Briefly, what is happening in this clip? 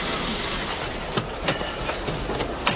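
A car engine running with steady road and traffic noise.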